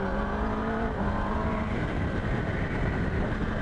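Kawasaki ZX-10R inline-four sportbike engine pulling hard under acceleration, its pitch rising. About a second in the pitch drops sharply on an upshift, then climbs again. Heavy wind rush on the microphone runs underneath.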